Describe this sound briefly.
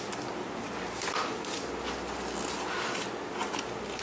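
A small child handling a cardboard picture book on a wooden floor.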